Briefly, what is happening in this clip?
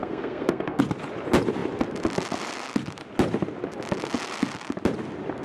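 Fireworks going off in quick succession: a dense run of sharp bangs and crackles from aerial bursts.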